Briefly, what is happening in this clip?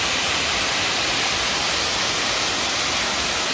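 Waterfall rushing in a steady, loud hiss of falling water.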